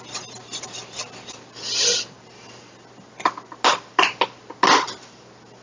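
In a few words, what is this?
whiteboard eraser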